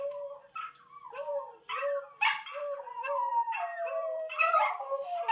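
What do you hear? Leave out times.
A miniature schnauzer and a beagle howling together in answer to a recording of their own howls, the overlapping howls wavering up and down in pitch.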